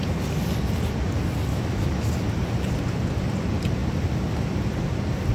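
Steady low rumble of wind on the microphone, with a few faint clicks of someone eating, biting and tearing roasted meat.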